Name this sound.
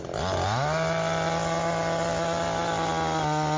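chainsaw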